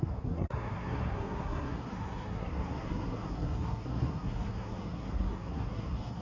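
Street traffic noise, a steady rumble of passing road vehicles, after a brief buffet of wind on the microphone at the very start. Faint short high chirps repeat in the second half.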